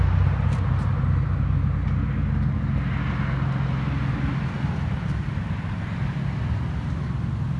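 1992 Lexus SC300's 2JZ-GE inline-six running through straight-piped dual exhaust, mufflers and resonator deleted. It eases down to a steady idle in the first second, then holds a steady low rumble.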